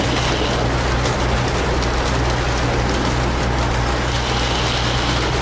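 Storm ambience: a steady wash of rain and wind over a constant low rumble.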